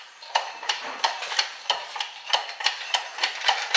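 Sharp, fairly regular ticking, about three light clicks a second.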